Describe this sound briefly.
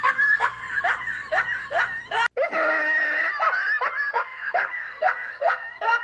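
Women laughing hard.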